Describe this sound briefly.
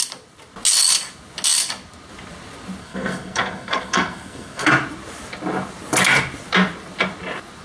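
Steel hand tools and loose parts clinking and knocking on the metal housing of a milling machine as it is taken apart with a socket wrench and screwdriver: scattered separate clicks and clanks.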